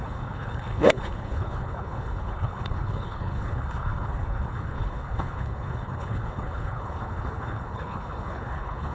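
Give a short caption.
A golf 2-iron striking the ball off turf.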